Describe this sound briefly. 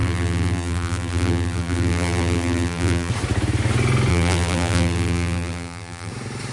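An ATV engine runs steadily under load as it is ridden over a rough, wet dirt track, with rattling and clatter.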